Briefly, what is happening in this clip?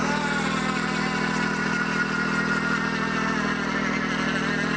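Mini excavator engine running steadily while the small electric winch mounted on it is jogged on and off under load, its motor whining in repeated bursts as it pulls the cable tight.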